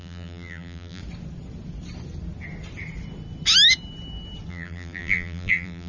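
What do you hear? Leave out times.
Olive-backed sunbird singing.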